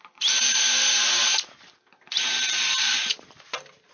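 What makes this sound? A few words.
cordless drill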